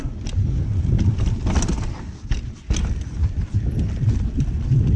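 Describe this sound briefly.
Mountain bike riding down a rough trail: wind rumbling on the camera microphone, with the bike rattling and knocking sharply over rocks and roots many times.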